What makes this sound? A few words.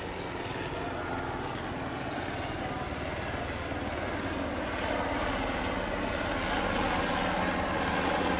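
engine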